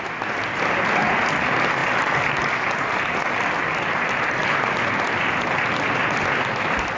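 Audience applauding steadily, slightly louder from about half a second in.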